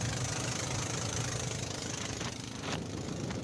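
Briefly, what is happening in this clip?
A motorised outrigger fishing boat's engine runs steadily under way.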